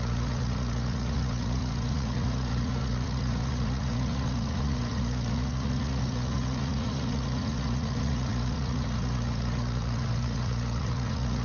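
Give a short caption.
Case 830 tractor engine running at a steady, unchanging speed, driving a Gehl forage blower filling the silo.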